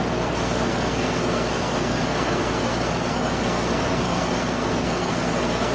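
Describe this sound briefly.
Loud, steady drone of running machinery in a ship's engine room, with an unchanging low hum under it.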